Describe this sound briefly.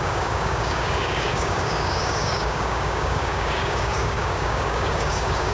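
Garden ambience.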